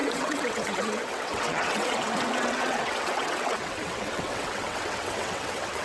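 Shallow, clear mountain stream running steadily over rocks and pebbles, a continuous rushing and gurgling.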